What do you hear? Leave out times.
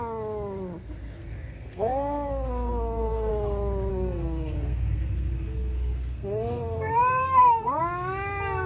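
Domestic cats yowling at each other in a standoff: a string of long, wavering caterwauls that rise and fall in pitch, the threatening growl-yowl cats trade before a fight.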